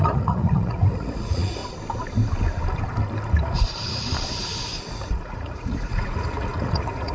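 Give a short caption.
Scuba divers breathing underwater on open-circuit regulators. Each breath brings a short hiss of the regulator on the inhale.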